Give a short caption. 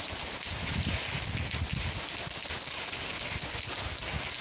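Rain falling steadily: a dense hiss full of small, crackling drop ticks.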